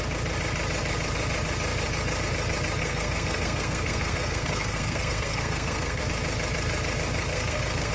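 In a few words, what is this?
backhoe loader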